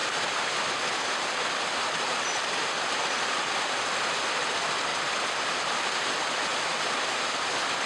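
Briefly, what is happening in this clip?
Stream water flowing, a steady, even wash of noise with no breaks.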